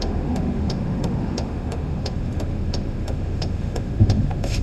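A car's turn-signal indicator ticking steadily and evenly inside the cabin, over the low rumble of the engine and road. A sharper click comes just before the end.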